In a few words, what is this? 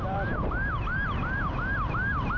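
siren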